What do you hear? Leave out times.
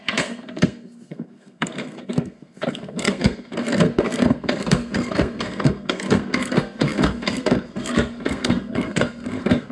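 Ratcheting wrench clicking rapidly as the nut on a mower deck spindle pulley is tightened.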